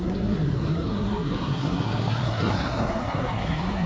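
Small boat engine running steadily at low revs, a constant low hum.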